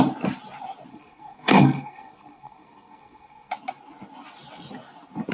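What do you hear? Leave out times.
Several sharp knocks and clicks.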